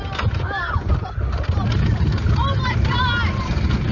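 A small steel roller coaster's train rolling along its track with a steady low rumble, and riders letting out short high-pitched yells twice.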